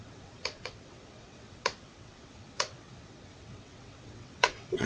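About five faint, scattered clicks as a hot glue gun and small craft parts are handled, then a brief louder rustle near the end.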